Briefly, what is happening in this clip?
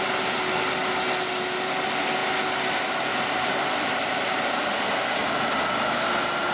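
Heavy-haulage trucks with an oversize mining-truck load drive past close by: the diesel engines of Kenworth prime movers and a Mack Titan block truck make a loud, steady drone.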